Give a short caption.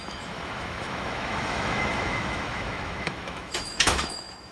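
A shop's glass front door opens with a click and a brief high metallic ring, and street traffic noise swells through the open doorway.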